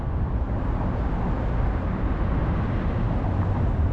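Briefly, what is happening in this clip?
Steady city road traffic, with cars and other motor vehicles passing on a busy street.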